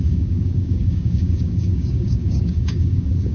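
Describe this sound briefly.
Plastic fine-toothed comb scratching through short hair and over the scalp, combing out dandruff flakes: a rapid run of faint scratchy strokes over a low steady rumble.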